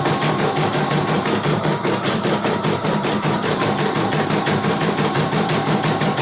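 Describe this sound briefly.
CNY E900 computerised embroidery machine stitching a design: a fast, even run of needle strokes as the hoop carriage moves the fabric.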